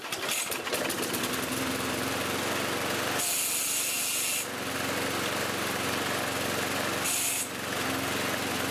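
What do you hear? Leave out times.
Briggs & Stratton 35 Classic single-cylinder petrol lawnmower engine pull-started with its recoil cord.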